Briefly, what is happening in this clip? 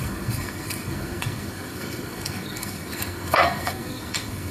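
Light clinks and taps of a silicone pastry brush working around the cups of a nonstick appe pan while greasing it with oil.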